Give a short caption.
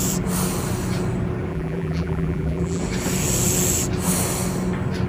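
A sleeping French bulldog breathing noisily through its short, flat nose.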